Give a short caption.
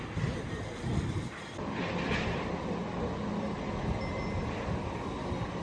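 Outdoor street ambience: a steady low rumble of noise.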